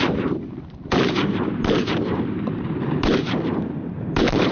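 Waterfowl hunters' shotguns firing at passing ducks: about five shots in quick, uneven succession, each trailing off in an echo.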